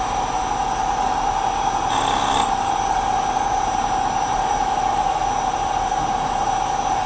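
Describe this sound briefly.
Milling machine spindle running with a steady whine, with four brief louder moments spread through the run.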